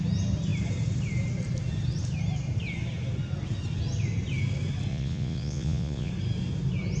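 Outdoor ambience: a chorus of high calls from wild animals, each sliding down in pitch and repeating about twice a second, over a steady low hum.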